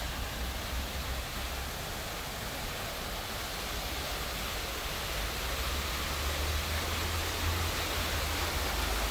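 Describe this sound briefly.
Public fountain's jets splashing into their stone basin.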